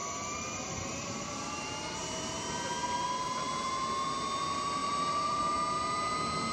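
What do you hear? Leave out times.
Honda Insight i-MMD hybrid's electric drive motor and inverter, recorded in the engine bay, making several whines that rise in pitch as the car speeds up and fall as it slows, over a steady high tone.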